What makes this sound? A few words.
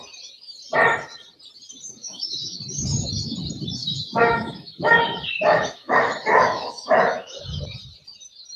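dog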